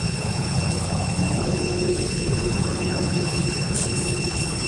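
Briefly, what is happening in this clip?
A steady high-pitched drone holds one pitch, with its overtones, throughout.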